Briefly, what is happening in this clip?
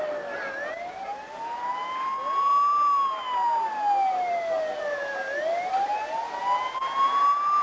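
A wail siren.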